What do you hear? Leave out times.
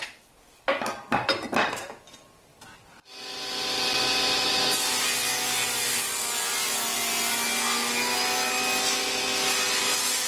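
Metal clinks and knocks of a spanner and a sharpened circular saw blade being fitted on a table saw's arbor, one knock ringing briefly.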